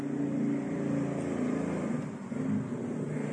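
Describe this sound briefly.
Original 1970s Mitsubishi SP Type passenger elevator arriving and its doors opening.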